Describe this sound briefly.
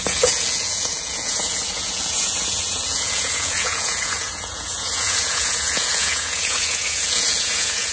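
Salmon head pieces frying in hot oil in a frying pan: a steady sizzle with a few sharp crackles as the pieces are turned with tongs.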